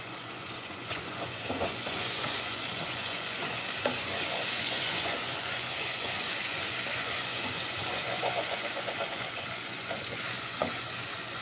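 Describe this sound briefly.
Diced potatoes and onions sizzling in an aluminium pot on a gas stove, with a steady hiss.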